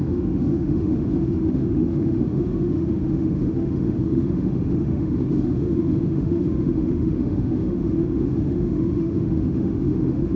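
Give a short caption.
Steady cabin noise inside a Boeing 737-800 from a window seat over the wing: the constant low rumble of its CFM56-7B turbofan engines and the airflow past the fuselage.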